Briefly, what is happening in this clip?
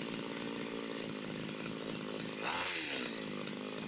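Small two-stroke chainsaw engine mounted on a homemade RC car, idling steadily and revved up briefly several times, each rev falling back to idle.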